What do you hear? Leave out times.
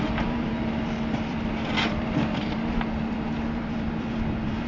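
Backhoe loader's diesel engine running at a steady pitch while the rear bucket digs in a rocky pit, with occasional sharp knocks and scrapes of the steel bucket against rock.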